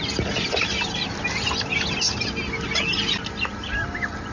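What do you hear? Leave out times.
Young guinea fowl chirping and squawking around a freshly filled feed dish, many short calls close together.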